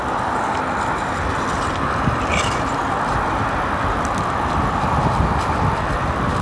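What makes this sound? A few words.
bicycle riding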